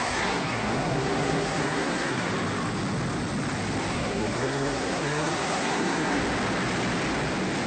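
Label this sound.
pit bike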